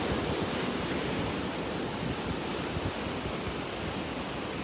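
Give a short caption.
Small surf breaking and washing up the sand.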